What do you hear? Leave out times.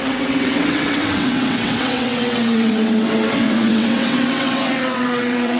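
Several 600 cc racing motorcycles passing at speed on a wet road, their overlapping engine notes rising and falling as they rev through the gears. A steady hiss of spray from the wet road runs underneath.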